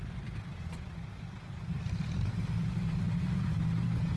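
Six-wheel dump truck's diesel engine running steadily. It grows louder about two seconds in as the hydraulic hoist starts tipping the loaded bed.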